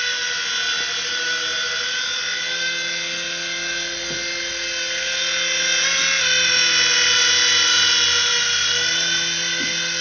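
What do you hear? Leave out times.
Jamara EC135 DRF, a small electric coaxial RC toy helicopter, in flight: the high-pitched whine of its little electric motors and the whir of its rotors, the pitch drifting up and down with the throttle.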